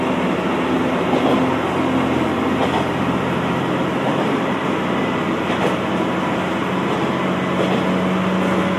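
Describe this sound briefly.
Interior running sound of a Kanto Railway KiHa 2200 diesel railcar under way.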